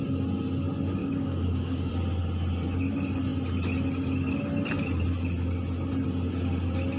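Zoomlion hydraulic excavator's diesel engine running steadily under load, heard from the operator's cab, with a steady high whine over the low engine hum as the bucket digs and swings.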